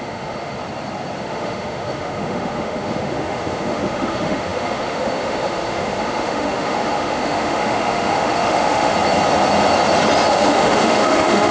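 GT22 diesel locomotive hauling a passenger train slowly past, its engine and wheels on the rails growing steadily louder as it draws near. A few steady high tones run through the sound.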